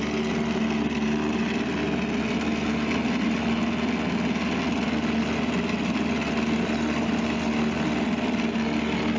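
1967 Evinrude 3 HP two-stroke outboard motor running steadily in a test barrel of water after a carburetor repair, its even engine note holding without change.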